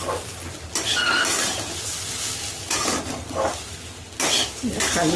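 Metal spatula scraping and tossing rice in a steel kadai, a sharp scrape every second or so, over the steady sizzle of oil frying in the pan beside it.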